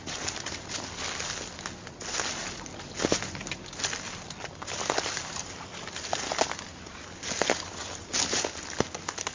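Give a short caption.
Footsteps crunching through dry leaf litter and twigs on a woodland floor, an uneven run of steps, with the rustle of brushing past undergrowth.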